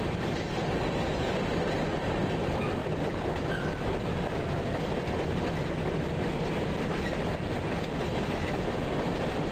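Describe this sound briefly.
Freight train of covered hopper cars rolling past close by: steady rolling noise of steel wheels on the rails.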